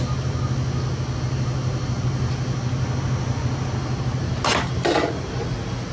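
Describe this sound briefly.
Steady low mechanical hum of kitchen equipment, with scattered light clinks and clicks of metal tongs and utensils against steel pans and bins.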